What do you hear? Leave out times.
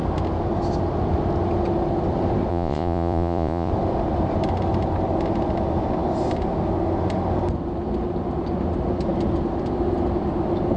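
Ford pickup truck heard from inside the cab while cruising at highway speed.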